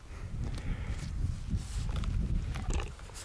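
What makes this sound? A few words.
wind noise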